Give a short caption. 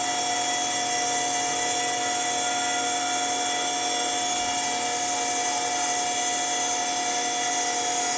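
Small lathe spindle motor running at a steady speed with a steady whine, spinning a stainless-steel ring core in a collet chuck while wet polishing paper is held against the ring.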